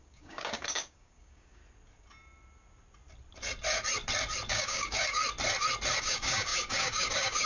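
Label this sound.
hacksaw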